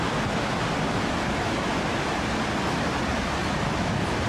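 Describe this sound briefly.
Steady rushing of water from a mountain stream and waterfall.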